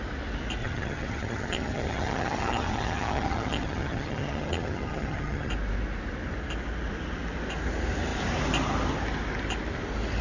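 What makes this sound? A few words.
road traffic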